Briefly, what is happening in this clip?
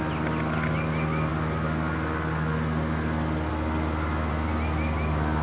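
An engine running steadily at one constant speed, with short chirping bird calls over it now and then.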